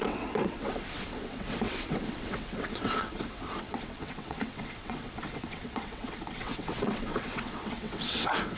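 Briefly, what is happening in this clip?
Plastic spark-plug access cover being set onto the plastic housing of a Black+Decker BXGNi2200E inverter generator and its screw turned with a screwdriver: faint scattered clicks and scrapes.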